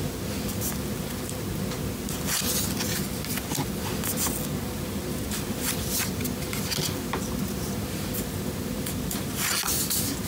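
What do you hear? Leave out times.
Pokémon trading cards slid one from the front to the back of a small stack in the hands: faint, scattered scrapes and flicks of card on card.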